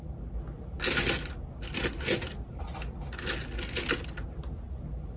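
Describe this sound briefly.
Makeup brushes and products being handled and set down on a hard surface.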